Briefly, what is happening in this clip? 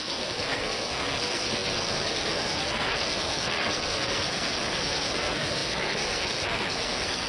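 Ultrasonic cleaning tank running, with cavitation in the water giving a steady hiss.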